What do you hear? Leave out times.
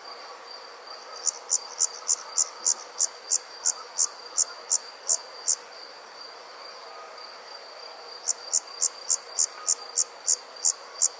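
Summer night insects: a steady high trill underneath.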